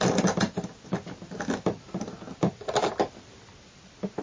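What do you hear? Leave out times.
Metal toggle latches on a plastic electrical enclosure being unclipped by hand and the lid starting to swing open.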